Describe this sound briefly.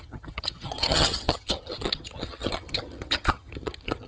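Close-miked crunching and chewing of a frozen ice treat with a red shell.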